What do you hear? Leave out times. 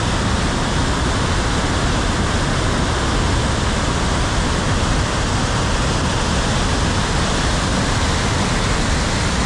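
Waterfall and whitewater rapids rushing through a narrow rock gorge: a loud, steady rush of water.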